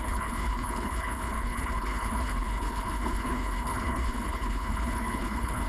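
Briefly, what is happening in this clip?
Loud, steady wind rush buffeting the microphone of a handlebar-mounted camera during a fast bicycle descent, over the hiss of tyres on wet asphalt.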